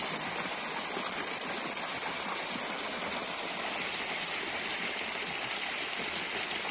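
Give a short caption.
Mountain stream running over shallow rock cascades: a steady rush of water.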